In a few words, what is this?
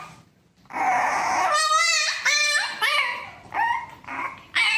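dog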